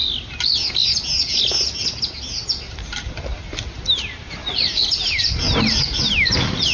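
Birds calling in quick runs of short chirps, each sliding down in pitch, over a steady low rumble, with a knock about six seconds in.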